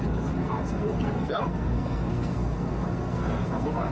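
Steady low running noise of an ICE high-speed train travelling on the line, heard from inside the driver's cab.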